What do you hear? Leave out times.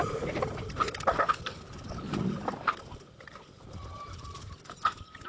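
A stiff, half-dry paintbrush scratching in short strokes over the rough cement surface of a relief pot.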